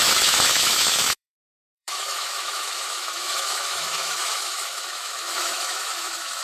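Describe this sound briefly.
Beef and masala paste frying in a metal pot.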